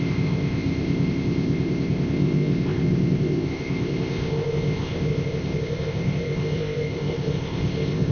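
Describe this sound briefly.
Boeing 777-300ER's GE90 turbofan engines heard from inside the cabin, spooling up to takeoff thrust.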